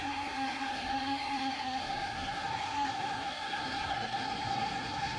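Cinewhoop FPV drone's motors and ducted propellers whining steadily, the pitch wavering slightly with the throttle and dipping briefly about three and a half seconds in.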